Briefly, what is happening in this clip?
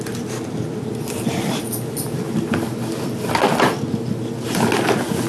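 A bulldog rummaging nose-first in a cardboard box of packaged toys and treats.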